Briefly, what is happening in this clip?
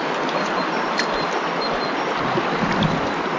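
Shallow river water running over a stony riffle: a steady rushing of the current, with short high chirps now and then.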